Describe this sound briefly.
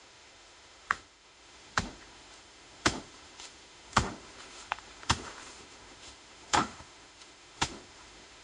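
Sharp chopping strokes of a blade hacking at wood.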